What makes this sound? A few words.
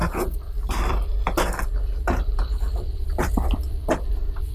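footsteps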